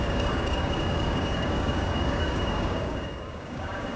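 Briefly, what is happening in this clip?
English Electric Class 20 diesel locomotive's eight-cylinder 8SVT engine idling while the loco stands at a platform: a steady, loud low rumble with a constant high whine over it.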